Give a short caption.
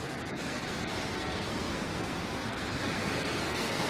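Ocean surf.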